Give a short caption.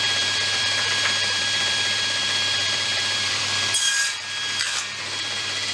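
Table saw running and cutting pine strips, a steady motor hum under the hiss of the blade in the wood.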